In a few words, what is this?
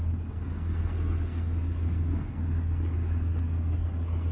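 waves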